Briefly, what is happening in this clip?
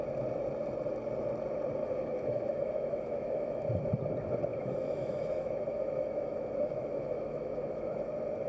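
Scuba diver breathing through a regulator underwater.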